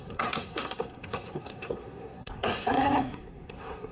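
Ratchet wrench clicking in short irregular runs as a spark plug is unscrewed, with a louder metallic rattle about two and a half seconds in.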